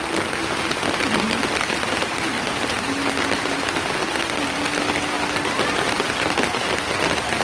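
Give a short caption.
Steady rain falling on a flat concrete rooftop, a dense even patter of countless individual drops.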